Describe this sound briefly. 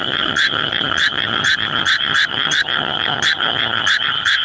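Dense breeding chorus of many frogs calling together in a flooded rice paddy: countless rapid, overlapping pulsed calls merging into one continuous high rattle.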